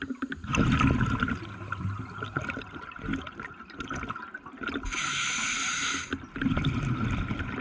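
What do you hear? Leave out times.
Scuba diver breathing through a regulator underwater.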